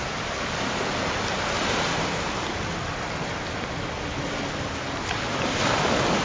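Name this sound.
waves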